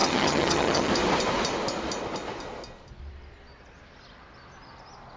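A steam-hauled excursion train, NZR Ab class locomotive 608 Passchendaele and its carriages, passing close by at speed with a rapid regular beat. It stops abruptly and fades away to a faint background about two and a half seconds in.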